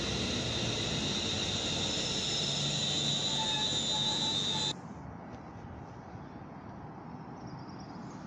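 London Northwestern Railway Class 350 Desiro electric multiple unit moving along the platform, with a steady high whine from its traction equipment over the rumble of the wheels on the rails. The sound cuts off abruptly about four and a half seconds in, leaving quieter station background.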